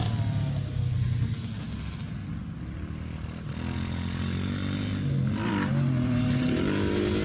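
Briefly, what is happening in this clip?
Small dirt bike engines revving up and down as several pit bikes ride around a dirt track, the pitch rising and falling as they accelerate and pass.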